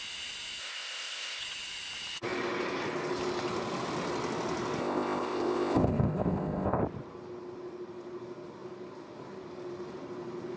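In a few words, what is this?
hammer on anvil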